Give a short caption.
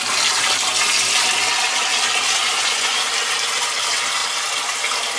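A few knocks and clicks of hose fittings being handled.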